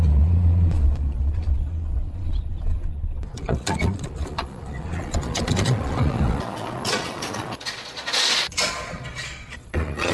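A vehicle's engine and road rumble heard from inside the cab while driving. Then chain clinks and a few sharp metal clanks as a ratchet chain binder is worked and the trailer ramp's lock pin is pulled, the loudest hits coming near the end.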